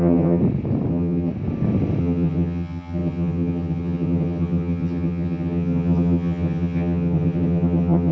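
Wind rumbling on the microphone over the steady running of a Komatsu PC200 hydraulic excavator's diesel engine as the machine works its bucket across the ground.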